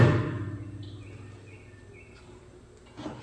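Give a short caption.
Four separate heavy knocks, each ringing out briefly.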